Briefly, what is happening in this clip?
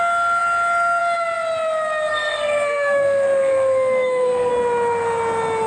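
Federal Signal 2001-SRN rotating outdoor warning siren sounding a steady single tone for its short-alert test, with its loudness dipping now and then as the horn turns.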